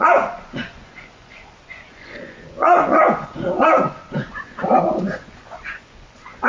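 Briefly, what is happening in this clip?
Small dogs barking in short, irregular barks.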